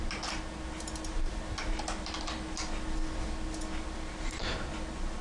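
Typing on a computer keyboard: irregular key clicks, a few at a time, over a faint steady hum.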